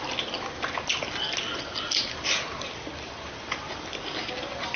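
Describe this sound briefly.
Close-up eating sounds: chewing with scattered sharp mouth clicks, and fingers mixing rice with fish curry and picking at fried fish on a plate.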